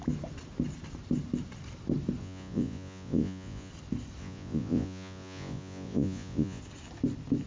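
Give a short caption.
Marker pen writing on a whiteboard.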